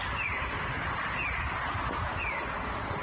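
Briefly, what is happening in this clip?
Heisei-era Nisshin No. 21 audible pedestrian signal playing its 'piyo-piyo' bird-chirp tone.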